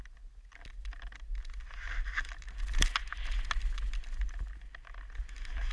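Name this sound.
snowboard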